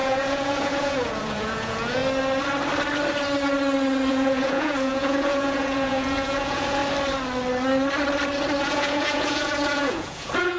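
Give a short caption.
Brushless electric motor of an Aquacraft Hammer RC boat on a 3S LiPo, whining at high speed over the hiss of the hull on the water.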